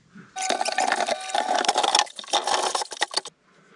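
Loud rattling, clinking and knocking with a squeal mixed in as a wooden cabinet is forced through a tight doorway. It lasts about three seconds and stops suddenly.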